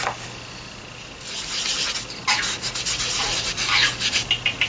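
Soft pastel being rubbed into drawing paper in a run of short, scratchy back-and-forth strokes, starting about one and a half seconds in. Just after the start there is one light click, as a pastel stick is handled at its box.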